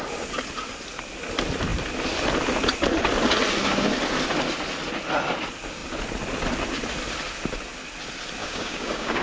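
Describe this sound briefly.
Mountain e-bike riding over a dirt trail: steady tyre and rolling noise with rattling and scattered knocks as the bike goes over bumps.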